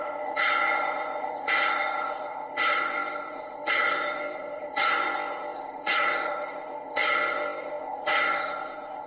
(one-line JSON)
{"title": "Costera de les Moreres, Bolulla, Alicante, Espagne - Bolulla - Province d'Alicante - Espagne - Messe de 11h", "date": "2022-07-17 11:00:00", "description": "Bolulla - Province d'Alicante - Espagne\nMesse de 11h\nPas de volée mais tintements simultanées\nZOOM F3 - AKG 451B", "latitude": "38.68", "longitude": "-0.11", "altitude": "217", "timezone": "Europe/Madrid"}